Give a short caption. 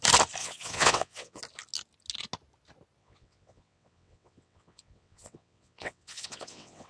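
Dog licking and crunching at the ice on a frozen stock tank.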